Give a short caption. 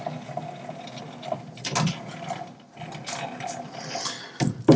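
Hand adjustments on a metal lathe with the spindle stopped: scattered metallic clicks and knocks as the tool post is brought up and clamped.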